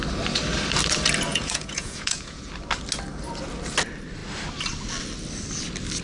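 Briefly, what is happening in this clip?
Baitcasting reel handled while fishing a lure: a few sharp clicks.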